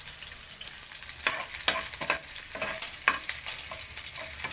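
Tempering of mustard seeds, cumin, green chillies and crushed garlic sizzling in hot oil in a frying pan, with a steady hiss. A spatula scrapes and knocks against the pan several times as the garlic is stirred.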